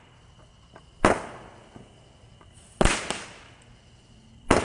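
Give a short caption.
Handheld Roman candle firing shot after shot.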